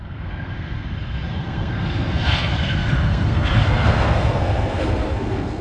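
Jet airliner passing: steady engine noise with a faint high whine swells up, is loudest in the middle, and fades near the end.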